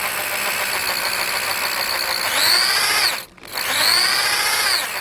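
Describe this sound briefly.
Bosch corded electric drill boring a large bit through a sailboat's fibreglass bow, in several trigger runs. The motor whine climbs as each run starts and falls away as it ends.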